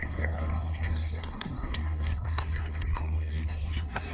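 Young macaque chewing strawberry: a run of short, irregular wet clicks and smacks, over a steady low hum.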